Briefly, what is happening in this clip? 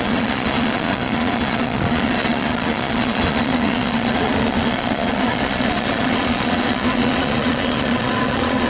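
Tank cars of a freight oil train rolling past, a steady rumble and clatter of steel wheels on rail with a constant droning tone underneath.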